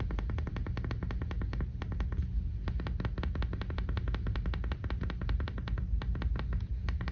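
iPhone 15 Pro volume buttons pressed over and over through the raised button covers of a clear Mous Clarity case: faint, quick clicking, several clicks a second, over a low steady hum.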